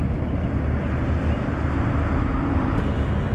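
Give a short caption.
Diesel-electric locomotives idling in a shop yard: a steady low engine rumble.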